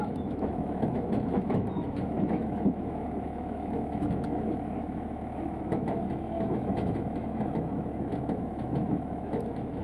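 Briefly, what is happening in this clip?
Diesel railcar running along single track: a steady engine and running drone with a constant tone, and scattered sharp clicks of the wheels over the rails.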